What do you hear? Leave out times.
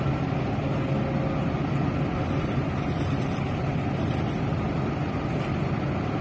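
Boat engine running with a steady low drone, under a constant rushing noise of wind and water.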